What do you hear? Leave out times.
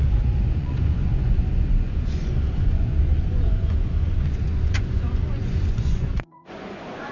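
Steady low rumble of a tour bus's engine and tyres on the road, heard from inside the cabin, with passengers talking quietly underneath.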